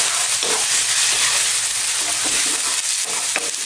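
Chopped onions, garlic, ginger and curry leaves sizzling in hot oil in a non-stick wok, stirred with a wooden spatula: a steady sizzle with short scraping strokes of the spatula through it.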